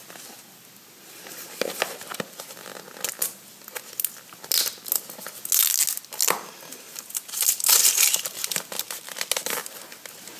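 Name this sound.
packaging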